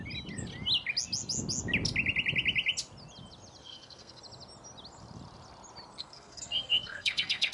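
Common nightingale singing: scattered short whistled notes, broken by two loud runs of fast repeated notes, one about a second in and another near the end.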